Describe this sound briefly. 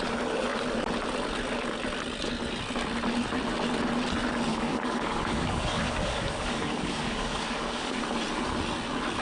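Mountain bike rolling down a rough dirt-and-gravel jeep trail: tyres crunching over loose stones and dry leaves, with frequent small rattles and knocks from the bike, wind on the microphone, and a steady hum.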